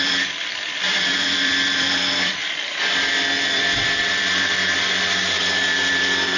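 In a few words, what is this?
angle grinder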